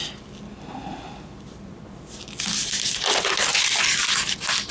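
Bible pages rustling and crinkling as they are turned by hand, in a quick run of crisp rustles starting about two and a half seconds in.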